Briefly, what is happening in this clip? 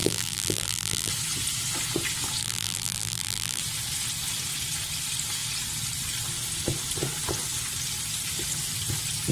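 Flour cooking in oil in a stainless steel pot, a roux being browned for gravy, sizzling steadily while a spatula stirs it. Scattered light scrapes and taps of the spatula on the pot.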